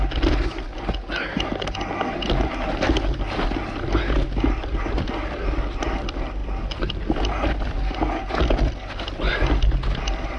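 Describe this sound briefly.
Mountain bike riding down a dirt woodland trail: tyre noise on the dirt with frequent knocks and rattles from the bike over bumps, and low wind rumble on the microphone.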